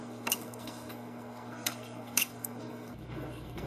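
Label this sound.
fork and pot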